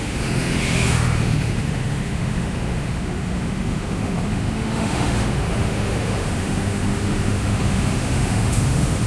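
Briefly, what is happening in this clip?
Road traffic running steadily as a low rumble.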